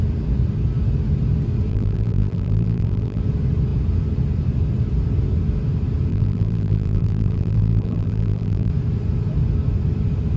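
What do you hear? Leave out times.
Jet airliner cabin noise while taxiing: a steady low rumble from the engines and airframe, with a steady hum running through it.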